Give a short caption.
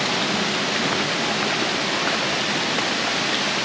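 Steady rush of flowing water from the waterfall and rocky river, an even hiss with no rhythm.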